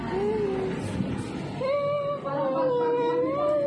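A kitten meowing: a short cry that rises and falls, then a long, drawn-out wavering cry starting about halfway through.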